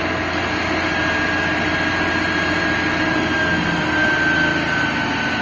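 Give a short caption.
Refuse collection truck's engine running at raised revs with a steady whine.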